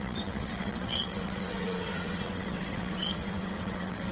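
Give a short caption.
Diesel-electric locomotive (an Indonesian CC 206) running with a steady low hum.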